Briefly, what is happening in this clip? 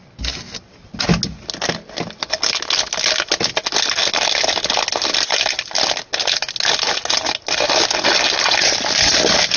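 Wrapper of a sealed 2019-20 Upper Deck Stature hockey card pack being torn open and crumpled by gloved hands.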